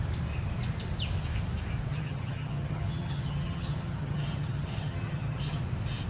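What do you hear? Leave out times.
Birds chirping and calling in short, high notes off and on, over a steady low rumble of outdoor noise.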